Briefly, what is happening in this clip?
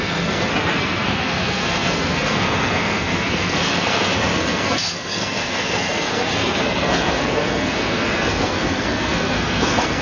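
Intermodal freight train of double-stack container well cars rolling past close by, with steady wheel-on-rail noise.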